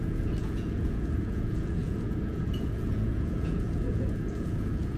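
Steady restaurant din: a low rumble under a hiss, with faint scattered pops and ticks.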